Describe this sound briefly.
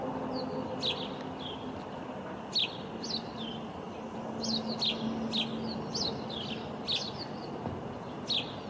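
Songbird chirping: many short, sharp, high calls in quick irregular runs.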